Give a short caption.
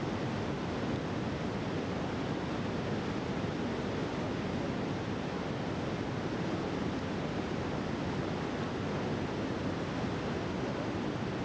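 Iguazu Falls: a massive waterfall's water pouring and crashing into the gorge, heard as a steady, even rushing noise that never lets up.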